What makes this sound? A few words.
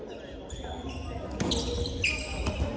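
ball bounce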